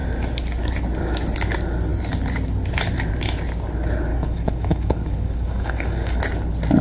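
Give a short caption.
Latex gloves rubbing and crinkling as the gloved hands move and press together, giving irregular small crackles and clicks over a faint steady low hum.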